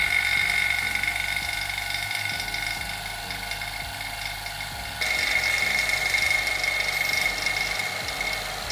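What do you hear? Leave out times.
Homemade high-voltage driver and hand-wound transformer running with a steady high-pitched whine and buzz.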